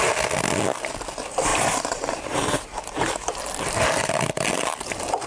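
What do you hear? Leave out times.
Close-up biting and chewing of freezer frost: a dense run of squeaky, crunchy crunches.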